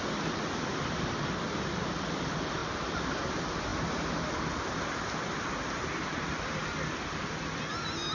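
Steady wash of small surf breaking and running up a sandy beach. A few brief high chirps come near the end.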